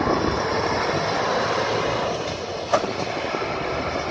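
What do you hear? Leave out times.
Fire engines' diesel engines running as one pulls out of the station and drives off along the road.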